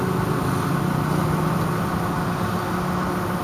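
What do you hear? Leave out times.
A car engine running with a steady low hum over an even rush of background noise.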